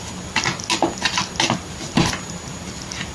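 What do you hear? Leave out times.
Tarot cards being handled and shuffled by hand: a scattered series of faint taps and flicks.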